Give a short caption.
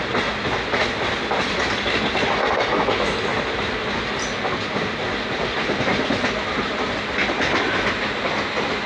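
Passenger train running along the track, heard from an open coach doorway: steady running noise of wheels on rails and rushing air, with a few sharper knocks in the later half.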